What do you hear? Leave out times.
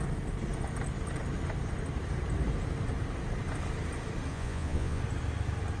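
Motor scooter being ridden along a narrow street: its small engine runs steadily under road and wind noise.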